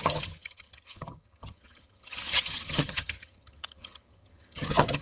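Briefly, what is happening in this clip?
Dry fallen leaves crackling and dry branches scraping and snapping as firewood is handled, in irregular bursts with short quiet gaps between.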